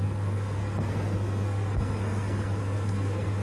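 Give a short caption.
Steady low electrical-sounding hum with an even hiss, broken by a few faint soft clicks.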